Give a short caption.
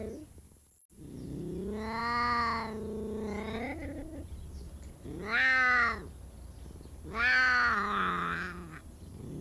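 A cat meowing and yowling.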